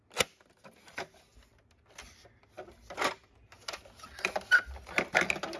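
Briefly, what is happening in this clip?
A plastic toy ambulance being handled in a cardboard box.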